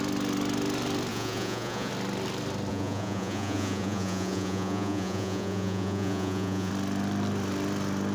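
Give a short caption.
Gasoline walk-behind push lawn mower's single-cylinder engine running steadily while cutting long grass, its pitch dipping slightly a couple of times.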